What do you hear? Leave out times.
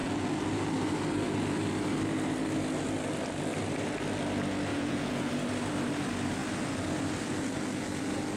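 Box stock racing kart engines running at race speed, a loud, steady drone that never breaks.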